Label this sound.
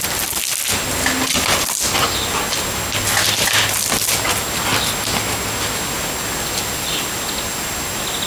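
water spray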